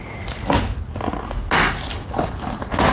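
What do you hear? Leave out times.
Packing tape and parcel wrapping crackling and tearing as it is cut open with the cutter link of a bracelet multitool, with a few sharp snaps among quieter rustling.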